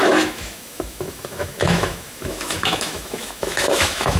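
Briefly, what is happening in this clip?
Hands handling trading cards and their packaging: irregular rustles, scrapes and light taps as plastic card sleeves and a small black box are moved about and set down on the table, ending with a sharper tap.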